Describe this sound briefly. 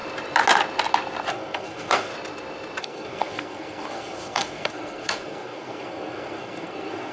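Plastic DVD cases being handled on a hard tabletop: a series of sharp clicks and knocks as they are picked up, turned over and set down.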